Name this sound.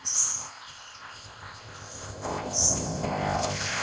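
bird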